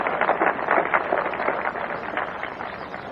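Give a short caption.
Audience applauding as a string piece ends.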